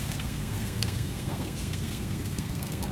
San Vicente, Antioquia, Colombia - The wind that shakes the Guaduas
Field record made in rural areas close to San Vicente, Antioquia, Colombia.
Guadua's trees been shaked by the wind.
Inner microphones Zoom H2n placed 1m over the ground.
XY mode.